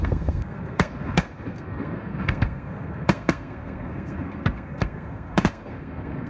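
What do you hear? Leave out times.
Fireworks going off.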